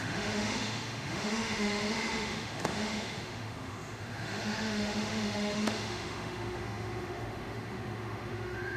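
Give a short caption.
Steady drone of a truck-mounted tree-felling crane's engine running.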